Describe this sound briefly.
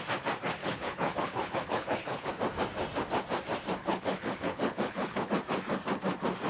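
LNER J27 0-6-0 steam locomotive 65894 working a goods train.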